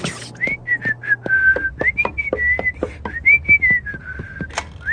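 Someone whistling a tune: a single line of short notes that step and glide up and down, with a run of light clicks underneath at a quick, even pace.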